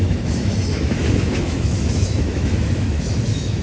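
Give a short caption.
Intermodal freight cars (double-stack container well cars and trailer flatcars) rolling past at track side: a steady low rumble of steel wheels on rail, with a repeated clicking as wheels cross rail joints.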